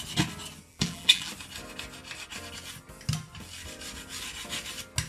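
A cloth rubbing back and forth across the glass top of a ceramic hob in uneven scrubbing strokes, a few of them sharper and louder than the rest.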